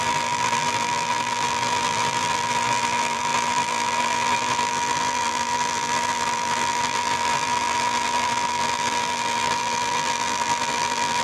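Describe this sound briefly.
Small airbrush air compressor running.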